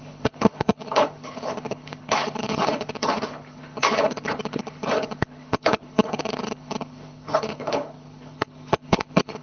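Spoon stirring and scraping a thick gongura leaf mixture in a stainless steel kadai, with sharp clinks of metal on the pan in clusters about a second in, around the middle and near the end, over a steady low hum.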